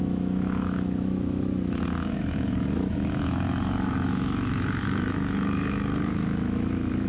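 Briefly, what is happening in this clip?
CFMoto CForce 850 XC ATV's V-twin engine running under way, its pitch rising and falling as the throttle opens and eases.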